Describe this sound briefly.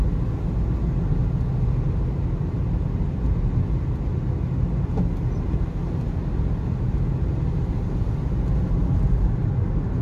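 Steady low rumble of a car's tyre, road and engine noise heard inside the cabin at motorway speed.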